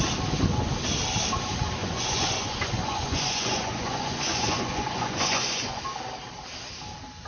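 Steam ploughing engine working, its exhaust puffing steam about once a second over a low rumble. The sound fades near the end.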